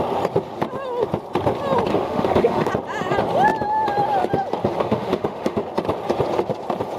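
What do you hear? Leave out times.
Alpine slide sled running fast down its trough track, a continuous dense rattling rumble of the sled on the track.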